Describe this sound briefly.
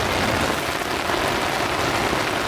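Steady rain falling, an even hiss that never pauses.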